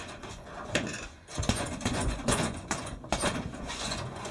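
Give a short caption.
Boxing gloves punching a hanging heavy bag: irregular thuds in quick combinations, a few landing much harder than the rest.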